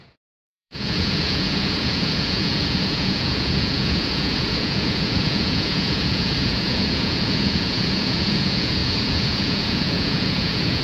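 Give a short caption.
Heavy rain drumming on a car, heard from inside the cabin, with a couple of sharp knocks; it fades out. After a break, a swollen river pours steadily over a weir.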